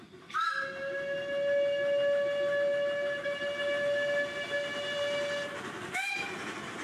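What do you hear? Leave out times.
Miniature-railway steam locomotive whistle.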